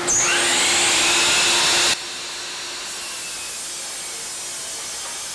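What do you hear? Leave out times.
A shop dust-collection vacuum runs with a steady hum.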